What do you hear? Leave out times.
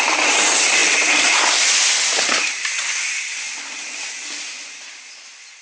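A mountain bike's tyres rolling over dry leaf litter on a dirt trail make a hissing, crackling rush.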